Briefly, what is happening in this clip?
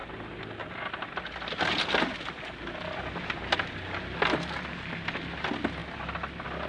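Toyota Land Cruiser LJ73's diesel engine running at low speed on a rough dirt trail, with the body rattling and a string of sharp cracks and knocks.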